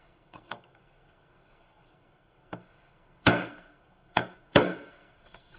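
Hammer striking the Lee Loader die resting on a wooden block, crimping the cartridge case mouth around the bullet: a few light knocks as the die is set down, then three sharp blows from about halfway through.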